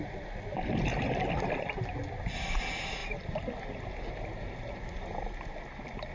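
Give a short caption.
Scuba diver breathing through a regulator underwater: a short hiss of inhaled air.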